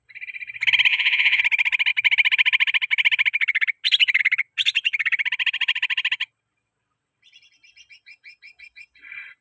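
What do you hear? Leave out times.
Green leafbird (cucak ijo) singing.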